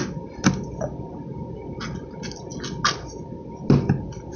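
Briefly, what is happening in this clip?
A spoon stirring thickening slime in a small bowl as contact solution is added.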